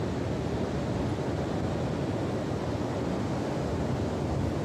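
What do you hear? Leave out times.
Ocean surf breaking and washing up onto a flat sandy beach, a steady rush of waves, with some wind noise on the microphone.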